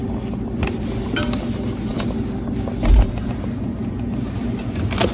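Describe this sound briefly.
Grocery packages being handled on a countertop.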